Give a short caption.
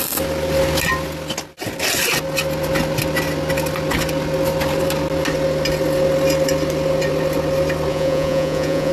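Stick-welding arc crackling in a string of short bursts as tack welds are struck on a thin galvanised tube joint. A steady electrical hum runs underneath, and after the bursts only the hum remains.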